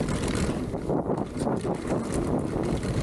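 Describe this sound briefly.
Mountain bike riding down a dirt flow trail: tyres rolling over the ground with frequent rattles and knocks from the bike over bumps, and wind buffeting the microphone.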